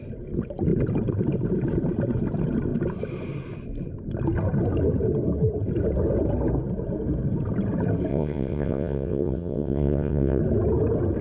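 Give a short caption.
Scuba diver breathing through a regulator, heard underwater.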